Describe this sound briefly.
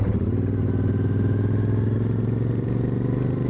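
Royal Enfield Interceptor 650's 648 cc parallel-twin engine and exhaust running steadily on a downhill ride, heard from the rider's seat. The note rises and falls with the throttle, with several brief dips in the revs that pick straight back up.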